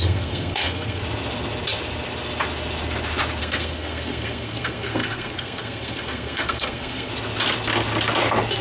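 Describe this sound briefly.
Microwave oven running with a low hum while a 35-watt low-pressure sodium bulb heats on its plate.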